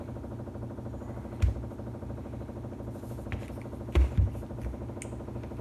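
Handling of a gimbal tripod head's metal parts as a knob is spun off by hand: a few light clicks and knocks, two of them close together about four seconds in.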